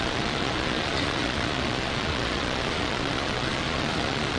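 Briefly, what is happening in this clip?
Steady, loud rushing hiss that runs even and unbroken, with no clicks, tones or rhythm.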